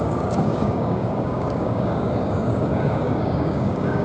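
Airport terminal ambience in a busy gate area: a steady low rumble with no clear voices, faint people's activity under it.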